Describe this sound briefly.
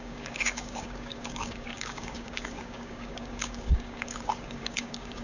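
Close-miked chewing of a mouthful of brisket sandwich: irregular soft mouth clicks throughout over a faint steady hum.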